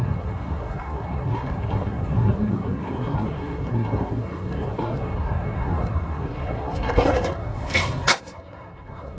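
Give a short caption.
Antique flywheel stationary gas engines running, a regular rhythmic mechanical beat over a low rumble.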